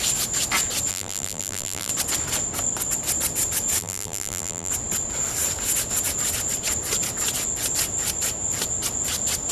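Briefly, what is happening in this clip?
A brush sweeping and rubbing over a styrofoam RC airplane wing to clear off debris. Crickets chirp steadily in rapid, even pulses throughout.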